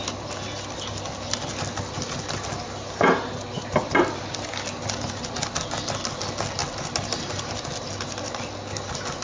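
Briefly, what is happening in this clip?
Sponge tool dabbing black acrylic paint through a plastic stencil onto a journal page: a quiet, continuous run of small dabs and rustles.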